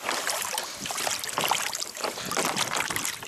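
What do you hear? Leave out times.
Water sloshing and slapping against a plastic fishing kayak, with irregular sharp knocks and clatters as things are handled on the hull.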